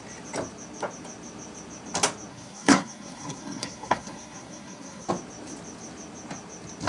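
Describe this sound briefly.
Sharp, irregular clicks and knocks of a fuel pump lock ring being fitted by hand onto the pump module at the fuel tank opening.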